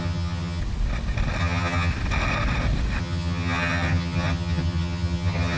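Wind rumbling on a GoPro action camera's microphone, with a few short scratchy, hissing noises over it.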